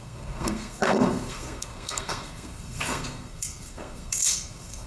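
Metal parts of a titanium framelock folding knife and a small screwdriver clicking and clinking against each other during hand assembly. There is a handful of separate sharp taps, the loudest about a second in.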